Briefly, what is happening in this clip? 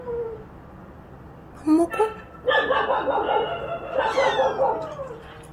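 A cat meowing.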